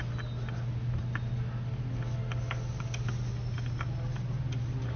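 Scattered light clicks and ticks of a new spin-on oil filter being threaded onto its mount by hand, over a steady low hum.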